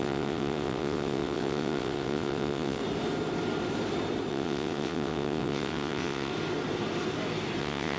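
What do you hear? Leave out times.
Fire engines running their pumps to feed the hose lines and aerial ladder stream: a loud, steady engine drone with a rushing noise over it.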